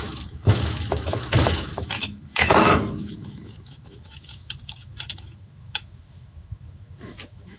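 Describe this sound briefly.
Metal hand tools clinking and knocking as they are handled and set down on a workbench: a string of separate knocks and rattles with quiet gaps between them.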